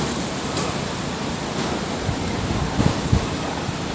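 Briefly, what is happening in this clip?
Steady outdoor background hiss with scattered faint clicks and a few brief high chirps, and a voice heard faintly now and then.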